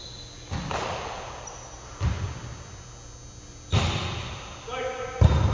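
A volleyball being struck by hands and forearms during a rally: four sharp hits about a second and a half apart, each echoing in a large gym hall, the last one the loudest. A player shouts near the end.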